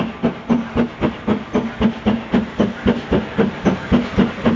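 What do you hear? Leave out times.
GWR King class No. 6024 King Edward I, a four-cylinder 4-6-0 steam locomotive, working hard as it takes its train away up a bank.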